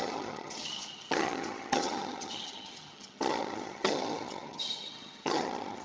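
Tennis balls struck by racquets and bouncing on a hard indoor court during a baseline rally: about seven sharp pops spaced roughly half a second to a second and a half apart, each ringing on in the hall's echo.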